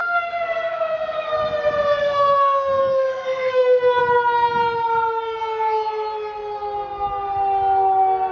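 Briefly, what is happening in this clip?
Federal Signal 2001-130 rotating outdoor warning siren sounding its steady alert tone, rising and falling in loudness as the horn turns.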